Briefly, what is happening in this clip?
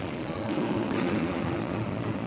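A volleyball struck a few times during play, sharp slaps and thuds echoing around a gymnasium, over a steady murmur of players' voices.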